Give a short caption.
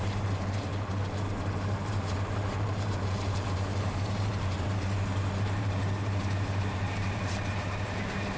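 Union Pacific EMD diesel locomotives working as mid-train DPUs in a freight train, a steady low drone under the rolling noise of the train.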